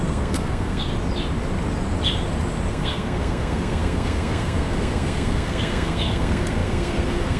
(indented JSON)
{
  "title": "富世村, Sioulin Township - Small village",
  "date": "2014-08-27 12:49:00",
  "description": "In the woods, Cicadas sound, Birdsong sound, The weather is very hot, Small village, Noise from nearby factories\nZoom H2n MS+XY",
  "latitude": "24.14",
  "longitude": "121.64",
  "altitude": "40",
  "timezone": "Asia/Taipei"
}